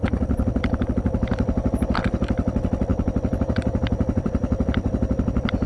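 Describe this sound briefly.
Single-cylinder Honda trail bike engine running steadily under the rider on a rocky dirt track, with scattered clicks of stones and the bike knocking over rough ground.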